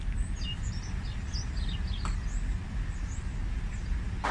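Small birds chirping and twittering faintly in short scattered calls over a low background rumble. About four and a half seconds in, the sound cuts abruptly to a louder, steady rushing noise.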